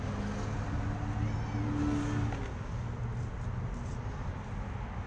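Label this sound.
vehicle engine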